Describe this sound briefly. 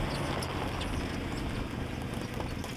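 Truck driving over a rough dirt road, heard from inside the cab: a steady low engine and tyre rumble with frequent rattles and knocks.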